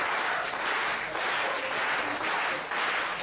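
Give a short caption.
Theatre audience applauding at a curtain call.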